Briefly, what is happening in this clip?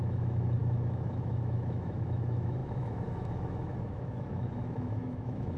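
Detroit Diesel Series 60 diesel engine of a 2001 MCI D4000 coach bus, heard from on board, running with a steady drone.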